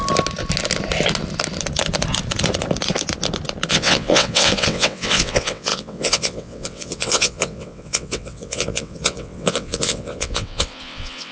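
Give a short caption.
Handling noise from a glass mason jar, its metal lid and a spoon: the lid unscrewed and set down, ground chaga spooned and tapped into a black metal press pot. Many small clicks, clinks and scrapes.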